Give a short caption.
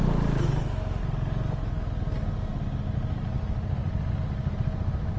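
Motorcycle engine being ridden, its pitch rising and falling again and again under throttle.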